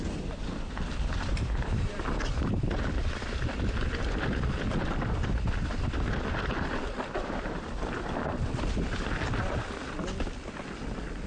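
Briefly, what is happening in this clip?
Mountain bike ridden along a dirt woodland trail: steady tyre noise with scattered knocks and rattles from bumps, under heavy wind rumble on the camera microphone.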